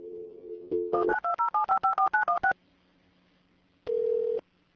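Telephone dial tone, then about ten touch-tone (DTMF) keypad beeps in quick succession as a number is dialled, then a single short beep about four seconds in.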